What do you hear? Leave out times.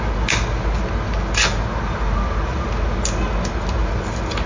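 Hands opening a small cardboard cheese box and handling a foil-wrapped block of cheese.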